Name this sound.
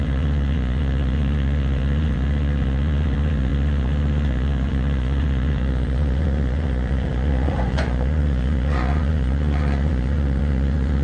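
drain jetter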